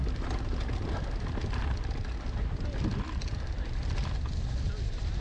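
Wind buffeting the microphone of a camera on a mountain bike riding fast down a dirt flow trail: a steady low rumble with scattered clicks and rattles.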